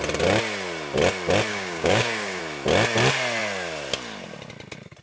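A small engine revving in a series of sharp blips, its pitch dropping away after each one, then fading out near the end.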